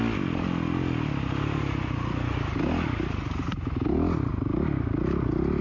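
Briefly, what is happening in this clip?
Dirt bike engine ridden hard off-road, its pitch rising and falling constantly as the throttle opens and closes, with a few knocks and rattles.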